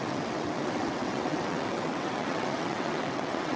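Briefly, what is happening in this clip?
Sea surf and waves rushing steadily, an even, continuous noise with no let-up.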